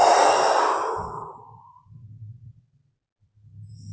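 A woman's long, forceful exhale through pursed lips, a breathy blowing sound that starts loud and fades out over about two seconds, done as a breathing exercise to blow tension out of the stomach.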